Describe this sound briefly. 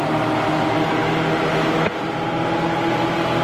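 Twin Honda 150 outboard motors running steadily at speed, over the rush of water and wake past the hull.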